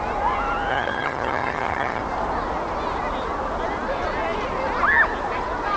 Vistula riverbank, Kraków, Poland - (722 UNI) Children playing in distance on snowy winter Sunday
Recording of children playing taken from across the river. During the time of recording on tram passed on the bridge on the left and one train on the bridge on the right.
Recoreded with UNI mics of Tascam DR100 MK III.